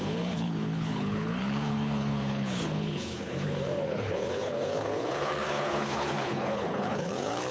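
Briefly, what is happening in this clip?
Side-by-side UTV engines revving hard under load while climbing a steep dirt hill.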